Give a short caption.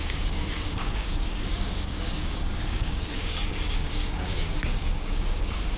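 Handheld eraser rubbing across a whiteboard in repeated wiping strokes, a faint scrubbing that swells and fades with each stroke.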